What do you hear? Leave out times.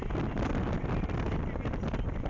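Wind buffeting the microphone of a motorcycle-mounted camera at highway speed, loud and gusty, with the motorcycle's engine and road noise running underneath.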